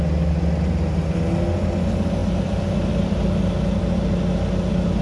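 Kato mobile crane's diesel engine running steadily under load, heard from inside the cab, as the crane hoists a slung bundle of steel shoring props. The engine note rises slightly about one and a half seconds in and holds.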